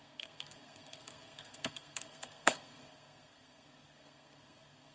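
Typing on a computer keyboard: a quick, faint run of key clicks for about three seconds, ending with one louder keystroke.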